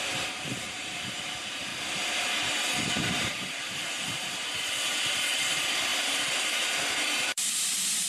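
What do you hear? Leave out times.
WD 2-10-0 steam locomotive running slowly in with a train of coaches, a steady hiss of steam with a few scattered low thuds.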